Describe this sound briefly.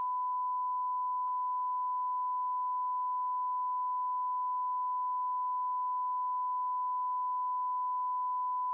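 Continuous 1 kHz sine-wave test tone, the line-up tone that goes with television colour bars: one pure, unchanging pitch at steady loudness.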